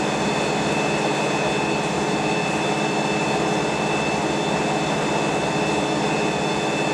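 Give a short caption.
Wright StreetLite single-deck bus under way, heard inside the passenger saloon: steady engine, drivetrain and road noise with a constant high whine.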